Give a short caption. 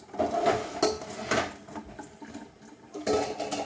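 Kitchen sink tap running while dishes are washed by hand, with repeated knocks and clatters of plastic containers and dishware being handled and rinsed.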